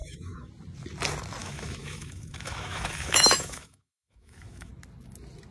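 Loose rock and gravel crunching and clinking as stone is handled at a rock outcrop, with a louder, sharp crunching rattle a little over halfway in. The sound cuts out for about half a second just after.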